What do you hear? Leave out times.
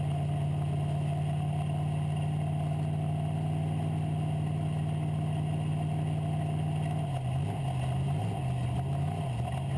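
Wissota Street Stock race car's V8 engine running loud and steady, heard from inside the cockpit.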